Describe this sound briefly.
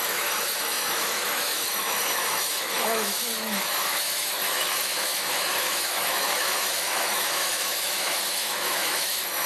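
Household vacuum cleaner (hoover) running steadily, its nozzle being passed over a cat's fur.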